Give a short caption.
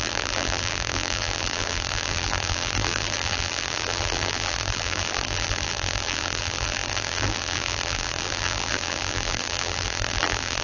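Grated-potato fritters deep-frying in hot oil in a pan, a steady sizzle and bubble. A few faint clicks come through it as a metal fork knocks against the pan while turning them.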